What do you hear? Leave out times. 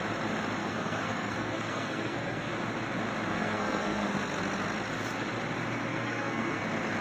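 Tractor engine running steadily while driving a red fodder cutter that chops hand-fed maize stalks for silage: a loud, continuous mechanical din whose engine note dips briefly a few times.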